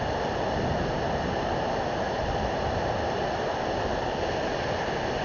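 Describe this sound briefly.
Loud, steady roar of microburst wind driving heavy rain.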